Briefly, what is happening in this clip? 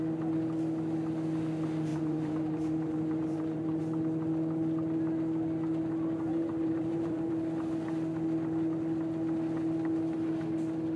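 Vintage threshing mill running at a steady speed as sheaves are fed in, giving a constant hum, with light irregular ticks over it.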